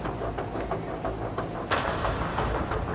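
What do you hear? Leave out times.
Airfield ambience at an aircraft's boarding stairs: a steady low rumble under quick, irregular clicks.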